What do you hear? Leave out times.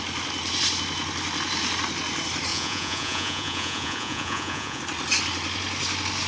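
Diesel engines of backhoe loaders running steadily with a constant low hum.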